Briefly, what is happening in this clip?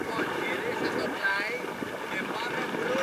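Indistinct chatter and short calls from several people over a steady hiss of wind on the microphone.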